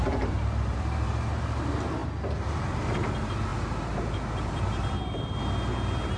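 Heavy diesel engine of the recovery machine running hard under load as it pulls on a shortened wire-rope sling to drag an overturned truck, a steady low drone; the pull does not succeed.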